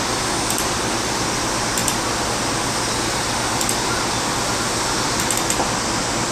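Sparse light clicks at a computer desk: single clicks about a half, one and a half and three and a half seconds in, then a quick run of three, over a faint steady hiss.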